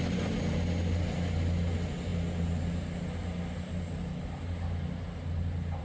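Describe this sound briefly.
East Midlands Railway Class 222 Meridian diesel multiple unit running past and drawing away, its underfloor diesel engines giving a steady low drone with a thin high whine. The sound fades gradually as the train leaves.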